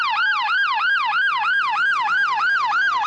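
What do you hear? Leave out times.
Several emergency vehicle sirens sounding at once as a convoy of fire engines and a rescue Land Rover passes: overlapping slow rising and falling wails.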